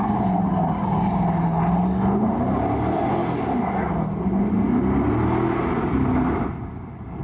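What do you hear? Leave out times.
Chevrolet Silverado 4x4 pickup's engine revving up and down over and over as the truck spins donuts on snow, with the rush of its spinning tyres churning snow.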